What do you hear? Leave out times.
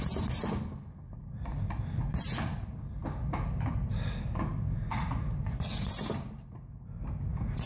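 Gloved punches thudding into a round heavy bag hung on chains.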